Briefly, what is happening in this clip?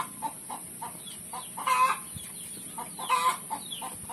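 Chickens clucking.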